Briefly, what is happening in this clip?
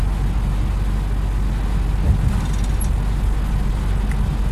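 Steady low rumble of a vehicle cruising on a highway, engine and road noise from the moving vehicle itself.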